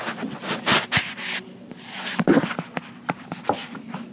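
Handling noise around a cardboard shipping box: short rustles and scrapes about a second in, then scattered sharp clicks and taps, the loudest about halfway through, dying down near the end.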